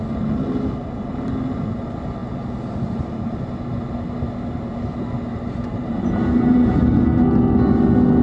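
Car engine hum and road noise heard from inside the cabin while driving, a steady rumble that grows louder about five and a half seconds in.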